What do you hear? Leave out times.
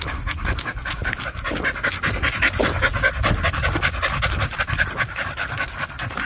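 Dogs panting steadily and rhythmically while walking on leash.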